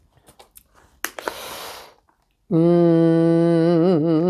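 A foil-lined snack pouch rustles briefly as it is pulled open, then a woman sings one long loud note, held steady at first and wavering with vibrato near the end.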